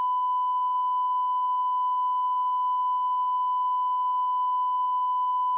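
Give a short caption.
Steady line-up test tone at one thousand hertz, the reference tone that accompanies colour bars, held unbroken at a constant level.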